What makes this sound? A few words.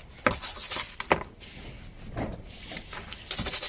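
scrub brush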